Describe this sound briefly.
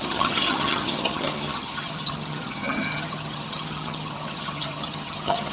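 Wastewater pouring and splashing through a mesh strainer into a drain pit, steady throughout, with a low steady hum underneath and a few brief clatters.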